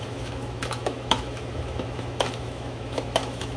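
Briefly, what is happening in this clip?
Salad being mixed in a plastic food container.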